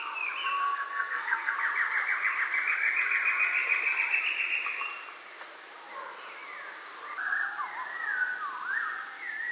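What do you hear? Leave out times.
Several songbirds singing. The first notes are busy and overlapping. They give way to a run of about seven clear slurred notes.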